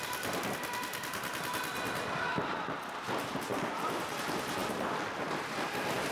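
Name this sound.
paintball marker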